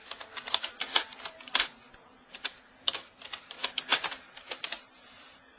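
Computer keyboard being typed on: irregular runs of key clicks, thinning out near the end, as a forum role-play post is written.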